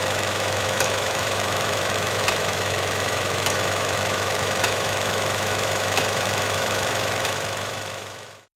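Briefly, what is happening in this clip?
Steady hiss with scattered crackling clicks, like an old-film or worn-record crackle effect.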